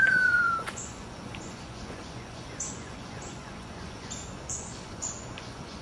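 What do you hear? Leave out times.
Police siren giving a single wail.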